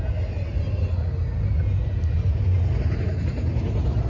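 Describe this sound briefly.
Double-stack intermodal freight cars rolling past with a loud rumble of wheels on rail, fading as the train pulls away.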